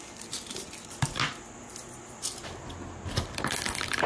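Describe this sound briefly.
Kitchen knife cutting vegetables on a wooden cutting board: irregular sharp cuts and knocks of the blade against the wood, a few of them heavier thuds.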